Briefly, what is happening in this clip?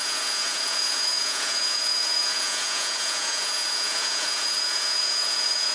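Kenwood electric meat mincer running loud and steady with a high motor whine, grinding fish into groundbait as they are pressed down the feed tube.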